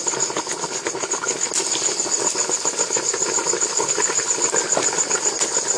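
Insects chirping in a steady, even, high-pitched pulsing trill, with three sharp clicks: one about one and a half seconds in and two near the end.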